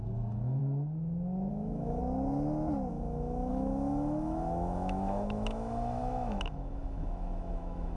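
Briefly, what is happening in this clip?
Supercharged BMW M3's V8 heard from inside the cabin.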